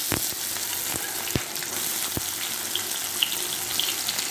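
Chopped onions sizzling in hot oil in an iron kadai with whole garam masala and bay leaf, freshly added and starting to fry. A few sharp clicks in the first two and a half seconds, then small crackles over the steady sizzle.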